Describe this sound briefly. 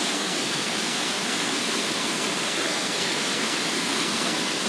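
Steady rushing wash of water in a water park, an even hiss with no break.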